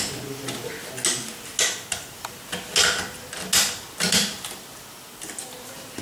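Irregular clicks and knocks from test gear being handled on a bench, about seven sharp ones spaced unevenly, most in the first four seconds.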